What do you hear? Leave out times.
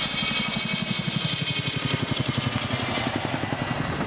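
Boeing Chinook tandem-rotor helicopters flying low, their rotors giving a rapid, even blade beat over a steady high turbine whine.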